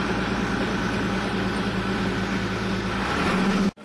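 Truck engine running, heard from inside the cab: a steady drone that grows louder and a little higher near the end as the truck pulls away. The sound then cuts off abruptly.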